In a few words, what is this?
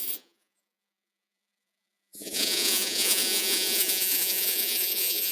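pneumatic hammer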